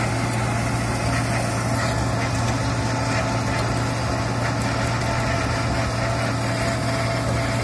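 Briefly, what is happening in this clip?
Wirtgen W 100 F cold milling machine at work milling asphalt.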